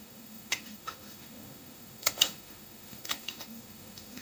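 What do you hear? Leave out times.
Small knife cutting slices from a bar of soap scraps pressed together: a run of faint, short, sharp clicks as the blade cuts through.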